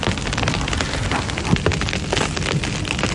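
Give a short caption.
Ice ticking and crackling: a dense, irregular run of small sharp clicks over a steady hiss, as from freezing rain or ice pellets striking iced surfaces.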